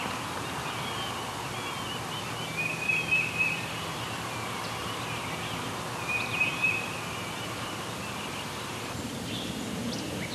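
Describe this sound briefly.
A bird calling outdoors.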